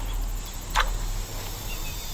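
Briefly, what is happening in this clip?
A steady high chorus of insects buzzing.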